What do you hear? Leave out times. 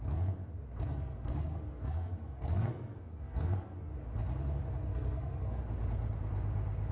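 Foden FD6 six-cylinder two-stroke diesel engine running just after starting, its throttle blipped again and again in short revs.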